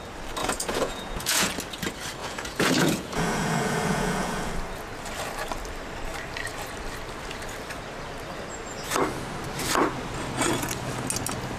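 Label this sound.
stream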